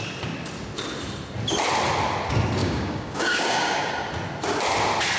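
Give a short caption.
Squash rally.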